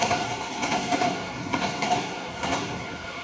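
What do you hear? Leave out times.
Trains running past over the rails in a series of short clips.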